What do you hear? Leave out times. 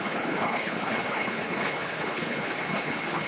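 Food extruder production line running.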